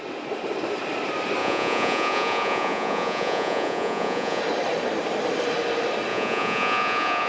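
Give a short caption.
Pesa Elf II (22WEd) electric multiple unit running past close by along the platform.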